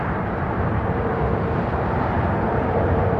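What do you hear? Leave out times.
Freight train rolling past: a steady rumble and rattle of steel wheels on rail.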